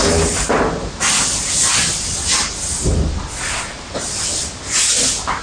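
A dry drawing stick scratching across paper on a flip-chart board in a run of irregular sweeping strokes, each a short hiss.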